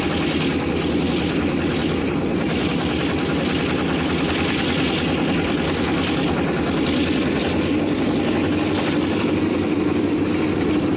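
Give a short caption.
EMD 567-series two-stroke, Roots-blown diesel locomotive engine under way.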